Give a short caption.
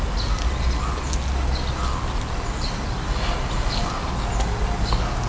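Pickup dump bed being lowered on its electric-hydraulic tipper.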